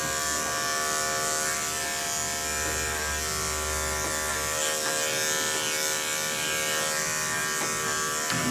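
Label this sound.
hair clippers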